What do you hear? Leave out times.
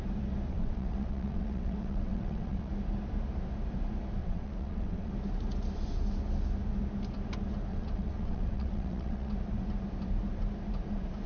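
Cabin noise of an Audi Q7 3.0 TDI under way: the V6 turbodiesel's steady low hum mixed with tyre and road rumble.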